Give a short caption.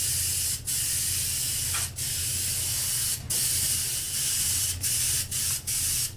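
Airbrush spraying silver pearl paint in a steady hiss, broken by several short pauses.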